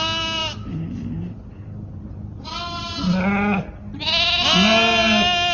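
Sheep bleating: three wavering calls, the last the longest at about a second and a half.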